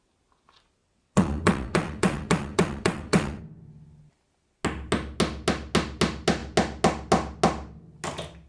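Hammer striking a metal snap-setter punch to set a snap fastener through the leather flap, on a steel setting base. There are two runs of quick, even blows, about four to five a second, with a short pause between them and a few softer blows near the end.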